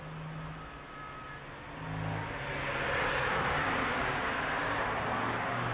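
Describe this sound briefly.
Road traffic through an open door: a vehicle passing.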